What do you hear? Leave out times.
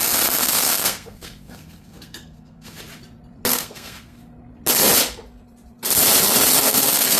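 MIG welder laying weld beads on steel plate with the heat set high.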